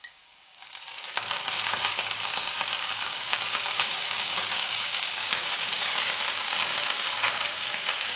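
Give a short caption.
Water poured into hot oil with fried garlic, ginger, green chilli and curry leaves in a non-stick frying pan.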